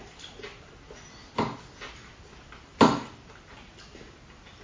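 Metal fork clinking and scraping against a ceramic salad bowl while picking up salad: two sharp clinks, about one and a half and two and a half seconds in, the second louder, with a few faint ticks between.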